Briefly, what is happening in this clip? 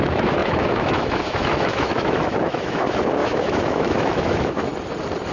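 Bass boat underway at speed on choppy water: the outboard motor's running noise blended with rushing wind on the microphone and water rushing past the hull. The loudness eases briefly a few times.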